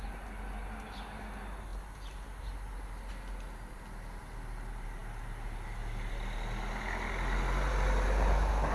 Place François II, Nantes, France - An advertising board on a quiet Street
France métropolitaine, France, March 2021